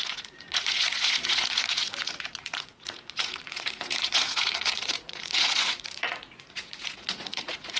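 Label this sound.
candy wrapper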